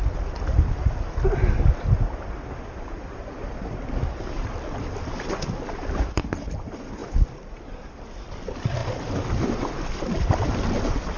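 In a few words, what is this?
river water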